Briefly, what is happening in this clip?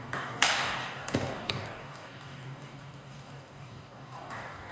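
Table tennis rally.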